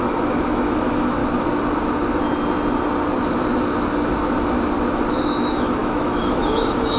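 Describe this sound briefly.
Electric commuter train pulling away from the platform: a steady hum.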